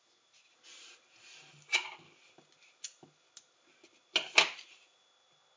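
Plastic LEGO pieces being handled and clicked together: a soft rustle through loose pieces, then a few sharp clicks, the loudest a quick double clack about four seconds in.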